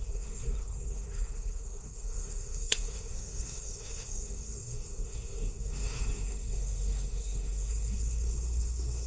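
Steady high-pitched trilling of insects, with one sharp snip of scissors cutting mint stems about two and a half seconds in and a few fainter clicks after it.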